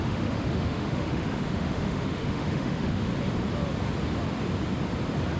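Steady, even rushing noise of a storm, with no thunderclap in this stretch.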